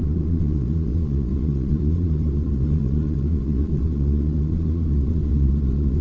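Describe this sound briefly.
Boeing 737-800's CFM56-7B engines at low thrust, heard from the cabin over the wing while the airliner taxis onto the runway.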